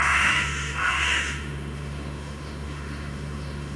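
A crow caws twice in quick succession, harsh calls, then a small bird gives a run of short, high chirps that each slide downward, over a steady low background hum.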